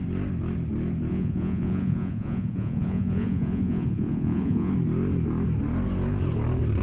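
ATV engine revving up and down under load as the quad climbs a steep, muddy dirt slope, its pitch rising and falling again and again with the throttle.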